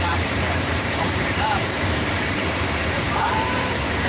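Steady low rumble of a bus engine and road noise heard inside the bus cabin, with faint voices of other passengers now and then.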